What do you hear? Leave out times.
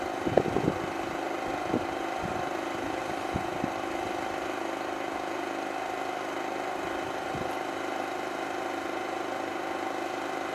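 An engine idling steadily, with scattered clicks and knocks from hands and tools working on the diesel irrigation pump's engine.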